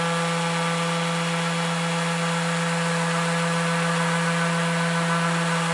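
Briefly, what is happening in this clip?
Electric random orbital sander running steadily as it sands the old finish off cherry wood.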